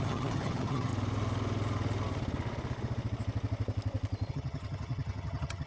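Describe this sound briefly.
A four-wheeler ATV engine running as the ATV rolls along.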